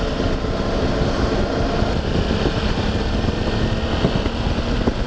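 Motorcycle riding at road speed: the engine running steadily under a dense, low rush of wind on the microphone.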